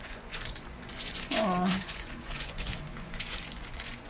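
Plastic snack-bread wrapper being torn open and crinkled by hand, a run of quick crackling rustles. A brief vocal sound comes about one and a half seconds in.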